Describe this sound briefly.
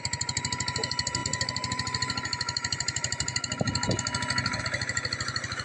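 Single-cylinder diesel engine of a two-wheel hand tractor running under load while plowing a flooded rice paddy, with a fast, even chugging beat.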